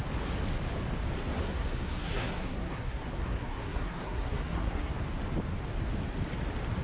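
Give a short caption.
Heavy surf breaking and washing over a rocky shore, with strong wind buffeting the microphone.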